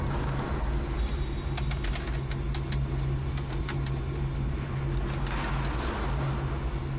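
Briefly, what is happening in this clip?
Cab of a 5-ton electric forklift.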